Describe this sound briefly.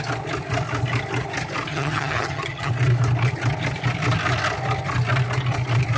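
Cement mixer running steadily with a low hum, its drum turning a load of clothes through soapy water that sloshes and splashes inside: the mixer is doing the wash as a makeshift washing machine.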